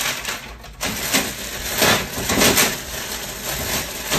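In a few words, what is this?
knife chopping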